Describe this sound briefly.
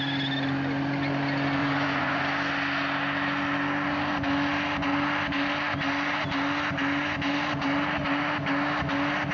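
Holden VN Commodore doing a burnout: the engine revs up and is held at high revs while the rear tyres spin and squeal on the pad.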